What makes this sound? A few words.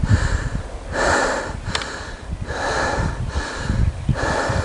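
breathing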